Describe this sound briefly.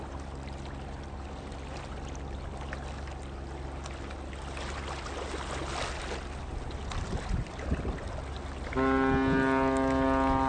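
Passing container ships.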